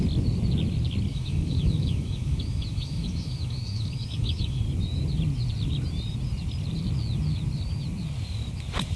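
Wind rumbling on the microphone and a bird singing steadily, then near the end a single sharp strike as a golf club splashes through bunker sand on a bunker shot.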